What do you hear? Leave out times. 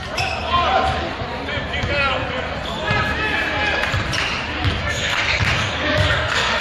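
Game sounds in a gymnasium: a basketball dribbled on the hardwood court, with players and the bench calling out and shouting.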